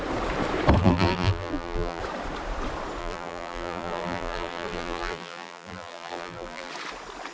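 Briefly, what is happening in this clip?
River water rippling and splashing around an open canoe.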